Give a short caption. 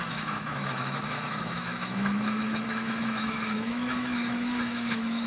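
Pampered Chef Deluxe Cooking Blender running its smoothie program, the motor blending a fruit smoothie. The motor's pitch drifts as the program varies the speed.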